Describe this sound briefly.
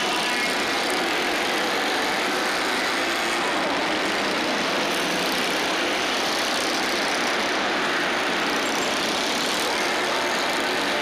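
A pack of small-engine minibikes racing together, their engines running loud and steady, with the odd brief rise and fall in pitch as a bike passes or revs.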